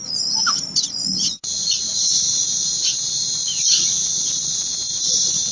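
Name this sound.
nestling birds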